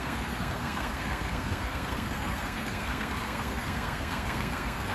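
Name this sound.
rain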